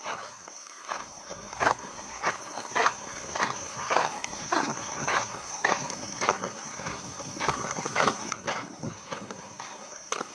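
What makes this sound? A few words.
insects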